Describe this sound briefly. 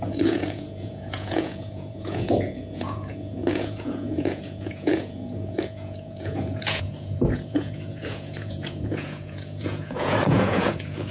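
A person chewing and biting into a crisp fried roll: irregular crunches and mouth clicks.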